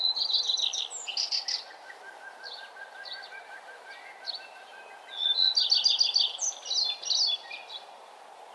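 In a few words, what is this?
bird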